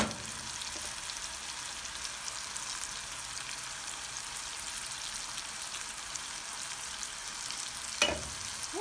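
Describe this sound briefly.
Creole liver gravy sizzling and bubbling in a metal pot while it is stirred with a wooden spoon.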